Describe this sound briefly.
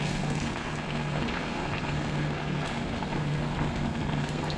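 Malpua batter sizzling and bubbling as it deep-fries in hot ghee in a kadhai, a steady crackling fry, with a few light clicks of a steel slotted spoon basting it and a steady low hum underneath.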